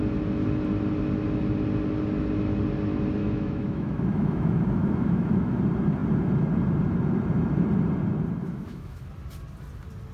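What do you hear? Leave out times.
Airbus A330-300 cabin noise from a window seat by the wing: steady engine drone with humming tones during the climb after take-off.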